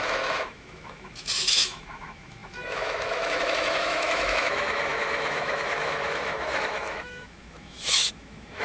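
Electric motor and gearbox of a 3D-printed 1:18 scale Land Rover Defender RC car whirring as it drives, in three spells of a few seconds with short pauses between. A brief hiss comes in each pause, about one and a half seconds in and again about eight seconds in.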